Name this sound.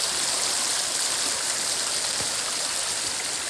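stream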